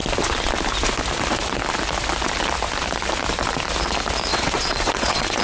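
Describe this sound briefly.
Steady rain falling on an umbrella, with many sharp individual drops tapping close by over an even hiss of rain.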